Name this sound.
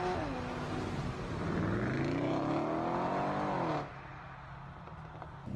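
car engine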